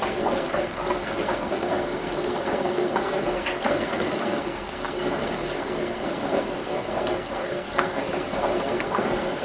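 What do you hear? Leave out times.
Skins being peeled off cooked potatoes by hand: soft scraping, squelching and many small clicks as the skin is pulled away, over a steady low hum.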